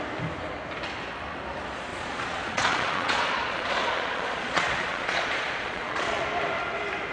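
Ice hockey play in an arena: a series of sharp clacks of sticks and puck on the ice and boards, starting about three seconds in, over a steady hiss of arena noise.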